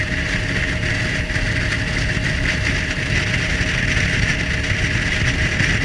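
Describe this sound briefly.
Jet boat running at speed on a river: steady engine and water-jet noise mixed with rushing water and wind on the microphone.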